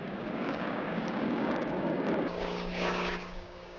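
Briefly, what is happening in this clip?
Thunderbirds F-16 fighter jets passing in formation.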